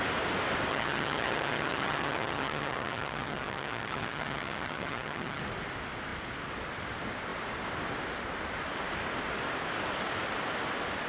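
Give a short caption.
Small waves breaking on a calm sea at very low tide.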